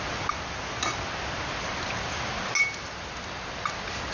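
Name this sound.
frying pan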